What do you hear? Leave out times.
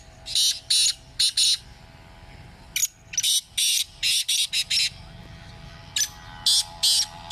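Caged francolin (teetar) calling.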